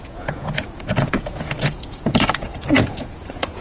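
Keys jangling and a lock clicking as a key is worked in the lock of a metal exterior storage hatch, followed by the hatch door being opened: a few light, separate clicks and knocks, the strongest a little past the middle and about three seconds in.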